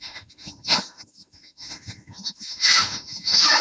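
An animal's breathing: a series of short, breathy sounds, the two loudest near the end, under a second apart.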